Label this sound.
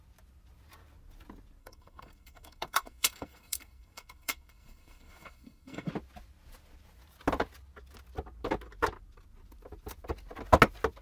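screwdriver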